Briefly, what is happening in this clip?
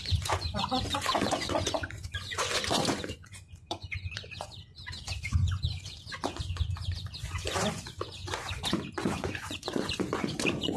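Chickens and chicks feeding from a pile of mash on cardboard: many quick pecking taps, clucking and some wing flapping.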